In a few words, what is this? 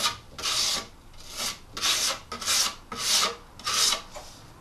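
putty knife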